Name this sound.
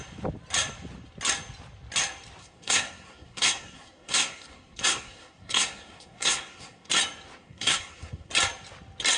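procession float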